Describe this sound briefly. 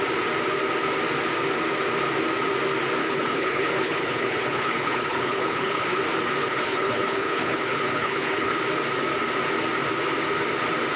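Heavy machinery running steadily: a loud, continuous drone with a steady whine on top.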